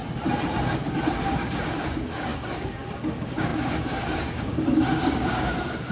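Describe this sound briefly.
Machinery of an old water-powered cider mill running: a steady rumble with clatter that carries on unbroken.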